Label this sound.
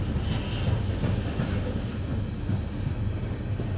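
freight train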